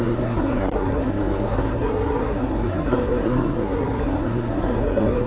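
Passenger train running, heard inside the carriage: a steady low rumble of wheels and running gear, which drops away just before the end.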